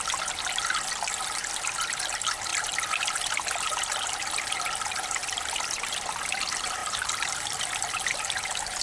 Hoellegrundsbach near Bonaforth, Deutschland - 140809HoellegrundsbachMitte
placing the microphone on a stone in the stream, which doesn't has much water because of summer. Rode NT4 and Fostex FR2
Hann. Münden, Germany, August 2014